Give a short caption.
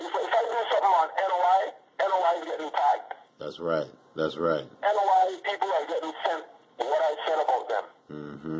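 Speech: a voice talking in quick phrases with short pauses between them.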